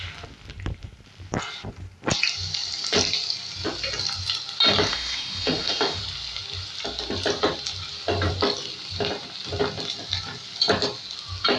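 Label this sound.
frying onions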